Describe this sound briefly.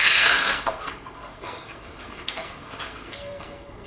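Wooden parts of a homemade folding camping table being handled: a short knock.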